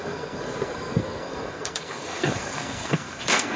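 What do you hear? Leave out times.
A volley of shotgun shots fired at flying ducks: several lighter reports.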